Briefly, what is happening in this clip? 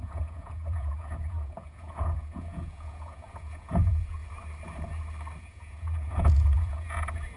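Wind buffeting the microphone of a deck-mounted action camera aboard a sailing dinghy: a low, gusty rumble with a couple of dull thumps.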